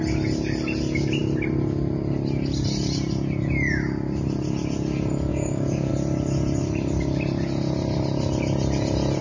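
Birds chirping in short calls, with one clear downward-sliding call about three and a half seconds in, over a steady low hum.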